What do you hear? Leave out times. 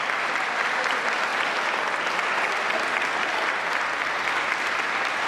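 Audience applauding: steady, sustained hand-clapping by a seated crowd.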